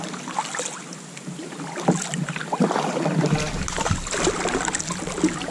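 Small plastic kayak on the water: water lapping and splashing around the hull, with irregular knocks and clatters as the paddle and gear are handled against it.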